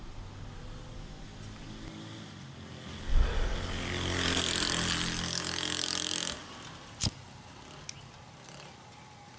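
A motor vehicle passing along the street, its engine growing louder to a peak about halfway through and then fading away. A single sharp click follows a little later.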